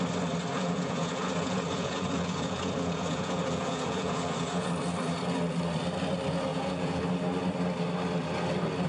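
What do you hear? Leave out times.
Excavator-mounted Echidna hydraulic rock-saw wheel grinding steadily through very hard Muschelkalk limestone, with the excavator's diesel engine running under load. A loud, continuous mechanical noise with a steady low hum.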